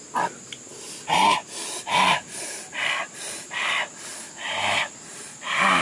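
A man panting and gasping in loud, repeated breaths, some of them voiced like short grunts or moans, about one every second.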